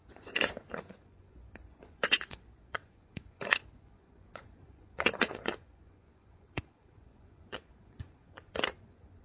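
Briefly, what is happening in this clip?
Red slate pencils being bitten and crunched.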